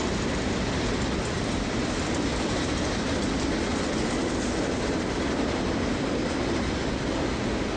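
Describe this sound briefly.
Freight train cars rolling past: covered hoppers, tank cars and boxcars, with a steady rumble of steel wheels on the rails and wheels clicking over the rail joints.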